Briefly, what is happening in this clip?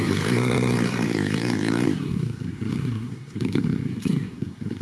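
YCF 150 pit bike's 150cc four-stroke single-cylinder engine being ridden hard, its revs rising and falling again and again as the throttle is opened and shut, with a few short drops to a lower pitch.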